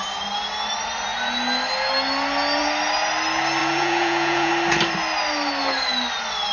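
1.5 kW CNC router spindle, driven by a variable frequency drive, whining as it spins up with a rising pitch. About four and a half seconds in there is a sharp click as the emergency stop is pressed, and the whine then falls in pitch as the spindle winds down.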